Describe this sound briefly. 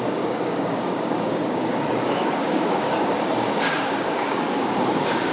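São Paulo Metro Line 1 train running into the station from the tunnel: a loud, steady rumble of steel wheels on rail.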